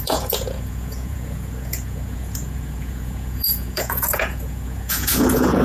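Glass test tubes clinking against each other and the plastic rack as they are handled: a couple of sharp clinks about half a second in and a cluster of clinks around three and a half to four and a half seconds in, then a short soft rustling noise near the end.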